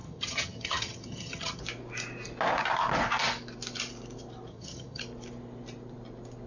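Rustling and crinkling of a CD sleeve being handled as a mini CD is slid out of it, with light scattered rustles, then a loud burst of crinkling about two and a half seconds in and a few small clicks after.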